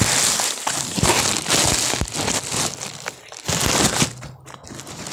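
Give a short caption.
Dry, papery banana leaf sheaths being pulled and torn off a banana trunk by hand, a dense run of crackles, rustles and snaps close to the microphone.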